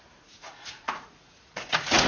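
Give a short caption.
Knocks, bumps and scrapes of items being shoved and rearranged while packing a crammed truck.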